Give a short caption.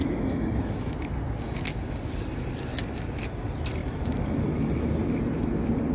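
Road traffic running on the highway bridge overhead: a steady low rumble that swells and eases as vehicles pass, with a few faint clicks.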